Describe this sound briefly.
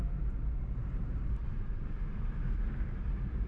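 Car driving, heard from inside the cabin: a steady low engine and road rumble.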